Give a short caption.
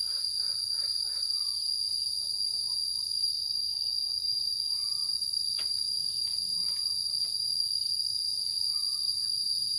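Insects chirring in a steady, unbroken high-pitched drone, with faint scattered lower sounds beneath.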